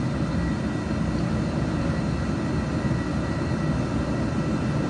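Steady low rumble and hiss of an open mission radio loop, with faint steady hum tones running through it.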